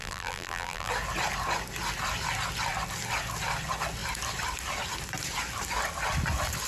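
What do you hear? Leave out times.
Beaten eggs sizzling and crackling in hot garlic oil in a nonstick wok while being stirred with wooden chopsticks.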